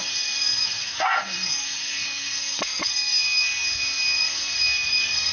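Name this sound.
vacuum cleaner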